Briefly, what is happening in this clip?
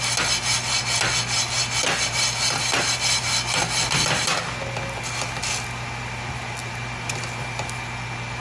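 A wooden spoon stirring pumpkin seeds in a metal frying pan.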